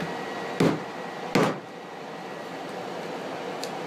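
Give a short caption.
A few sharp knocks on a tabletop.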